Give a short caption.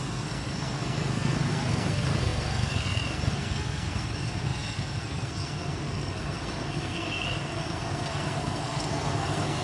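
Steady low outdoor rumble with a few faint, short high chirps over it.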